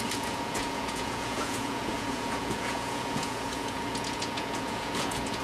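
Evergo-built Montgomery Ward 4E-2W ceiling fan running on low speed with a steady hum and a faint steady high tone, while scattered light clicks and knocks come from a small plastic clip fan being handled and moved.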